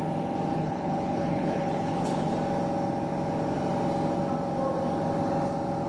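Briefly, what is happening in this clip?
Airbus A320's CFM56 jet engines at taxi power, a steady muffled hum with two held tones, heard through the terminal's window glass.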